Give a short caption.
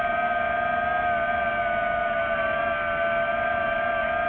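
Multirotor drone's motors and propellers whining steadily, heard from the drone's own camera.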